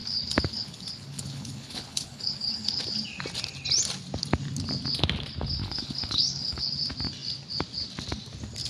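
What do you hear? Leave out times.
Kittens scuffling and pouncing on dry leaves and dirt, with light patter, rustles and clicks from their paws. Behind it insects chirp in a steady high rapid trill, with a few short rising chirps and a low hum underneath.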